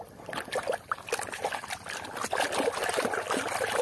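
Water trickling and splashing in an uneven run of small splashes as a muddy toy car is washed.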